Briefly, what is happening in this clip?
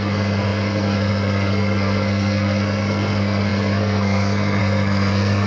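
Farm tractor's diesel engine running steadily as it pulls a tillage implement through the field, growing slowly louder as it comes closer.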